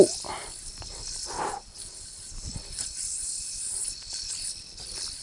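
A yo-yo spinning on its string during string tricks, with a steady high whirring hiss from the spin that stops near the end.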